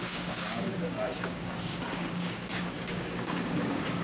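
Indoor room noise: a steady low hum with faint, indistinct voices and a few brief clicks scattered through.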